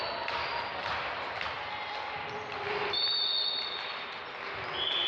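Indoor volleyball being played on a wooden court in a large echoing hall: sharp ball hits, short squeaks of players' shoes on the floor, and voices from players and spectators.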